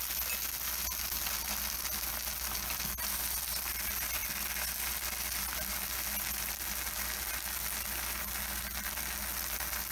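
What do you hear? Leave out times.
Takoyaki batter of okonomiyaki flour and shredded cabbage sizzling steadily in the wells of a hot takoyaki plate. A few light taps of the bamboo skewer turning the balls can be heard now and then.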